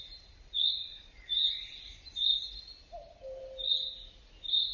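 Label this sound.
chaffinch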